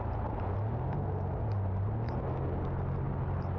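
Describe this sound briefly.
A vehicle engine hum under loud, continuous rushing noise.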